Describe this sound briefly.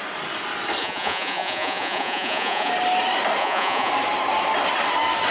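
Hankai Tramway streetcars passing on street track, led by the low-floor Sakai Tram 1003: a steady running rumble that swells as the tram goes by. Later a rising whine and several sharp wheel clacks over the rail joints.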